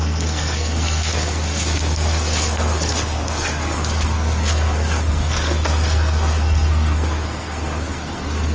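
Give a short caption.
Footsteps of rubber boots through wet grass and mud, moving away, with scattered light clicks over a steady low hum of outdoor background.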